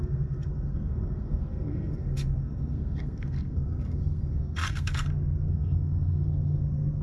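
Handling noise as an angler works with fishing tackle at the water's edge: a few light clicks, then a short burst of scraping clicks about four and a half seconds in, over a steady low hum.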